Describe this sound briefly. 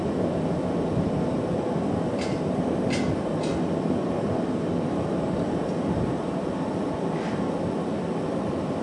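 Steady roar of a glassblowing furnace's burner, with occasional sharp clinks of metal tools and pipe against steel.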